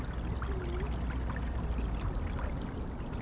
Soundscapes > Nature
A recording of water flowing through a stream in a park.
ambience, field, flowing, Re, recording, stream, water